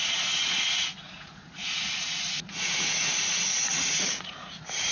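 A steady hiss of background noise in four stretches, each starting and cutting off suddenly, with brief quieter gaps between.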